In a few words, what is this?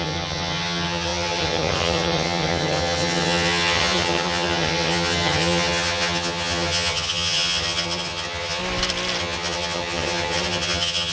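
string trimmer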